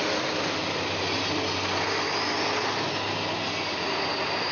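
A large coach's diesel engine running steadily as the coach pulls away and drives past, with a low hum under the road noise.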